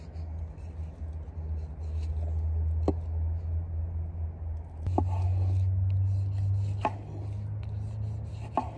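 Knife cutting a tomato and then a red bell pepper on a wooden cutting board, with four sharp knocks of the blade on the board, spaced a couple of seconds apart. A steady low hum runs underneath.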